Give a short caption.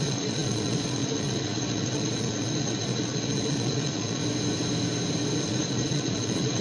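Propane-oxygen glassworking torch burning with a steady hiss.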